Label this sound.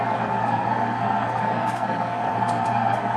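beacon motor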